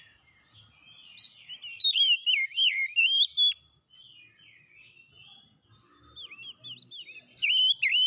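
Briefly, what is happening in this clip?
Oriental magpie-robin singing five loud phrases of rapid, swooping whistled notes.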